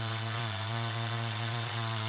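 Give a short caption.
A run of short knocks and rasps.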